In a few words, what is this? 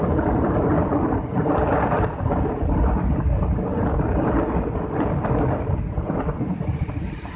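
ocean waves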